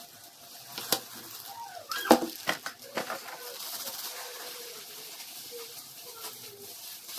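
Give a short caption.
Plastic-gloved hands rubbing and squeezing dye through wet hair, a soft rustling hiss.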